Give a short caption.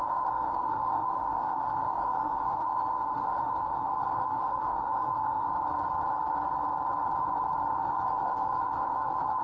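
Class 07 Ruston & Hornsby diesel shunter running steadily while hauling the train, heard close up from its front buffer beam: a constant loud engine drone with a whine, unchanging throughout.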